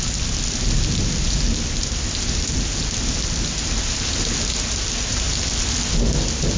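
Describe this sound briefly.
Thunderstorm: rain falling steadily throughout, with low rumbles of thunder rolling in and out.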